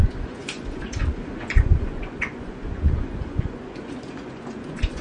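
Eating a chocolate bar held in a foil wrapper: scattered small clicks and crinkles of chewing and the foil rustling in the hand, with a few soft low thumps.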